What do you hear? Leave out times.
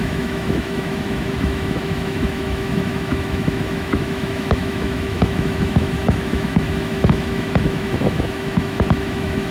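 Fireworks exploding.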